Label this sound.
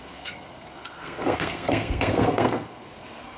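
rifle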